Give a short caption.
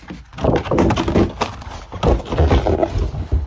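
A stiff, brand-new folding laminated game map being handled and pressed flat on a table: rustling.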